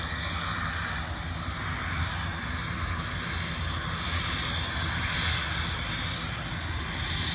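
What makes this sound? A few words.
aircraft engine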